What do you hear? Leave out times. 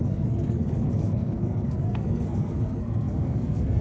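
Steady low rumble of a car running, heard from inside the vehicle.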